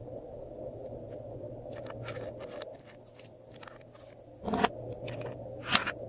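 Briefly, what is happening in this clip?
Glossy slime being stretched, pressed and squished by hand, giving many short sticky crackles and clicks.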